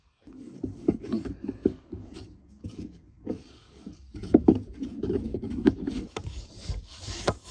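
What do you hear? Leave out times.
A long thin wooden rolling pin rolls out a sheet of dough on a floured round wooden board, rubbing and clicking against the wood in irregular strokes.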